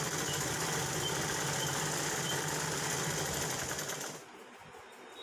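Sewing machine running at speed, a fast even clatter of needle and feed stitching through fabric and stretched elastic on a waistband, stopping abruptly about four seconds in.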